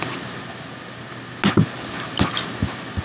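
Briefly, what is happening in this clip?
Computer mouse clicking.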